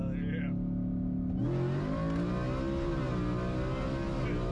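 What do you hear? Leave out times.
Whipple-supercharged Ford F-150's V8 heard from inside the cab.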